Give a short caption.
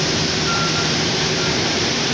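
Sugar mill machinery.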